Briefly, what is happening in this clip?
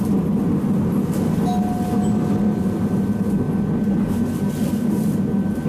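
Hakodate city tram car 719 running along the line, a steady low hum of motors and wheels on rail with a faint, nearly steady high whine above it.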